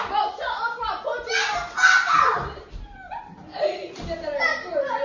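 A young person's high-pitched scream, held until just under half a second in, then excited young voices talking over each other.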